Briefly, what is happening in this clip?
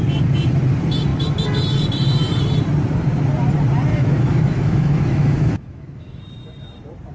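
Loud, steady vehicle engine rumble heard from inside a vehicle.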